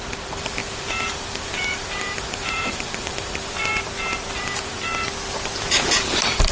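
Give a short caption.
Touch-tone telephone being dialed: about a dozen short two-tone keypad beeps in quick groups, with a faint steady hum underneath.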